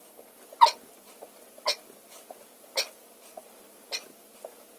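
A man's short, sharp breaths, one with each sit-up, about once a second.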